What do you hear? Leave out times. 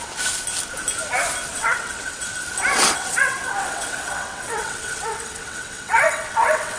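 A pack of petit basset griffon vendéen hounds giving tongue.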